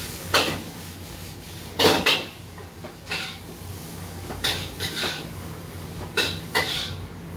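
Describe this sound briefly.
Parrots' beaks gnawing and pecking at a wooden perch and board, giving irregular sharp clicks and taps.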